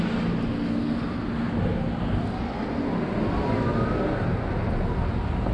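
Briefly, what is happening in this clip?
City street traffic: cars, taxis and vans running and passing on wet roads, with a steady engine hum underneath.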